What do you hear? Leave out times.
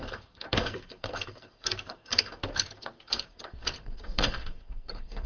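Hydraulic floor jack being pumped by its handle, clicking and clunking with each stroke as it lifts the car.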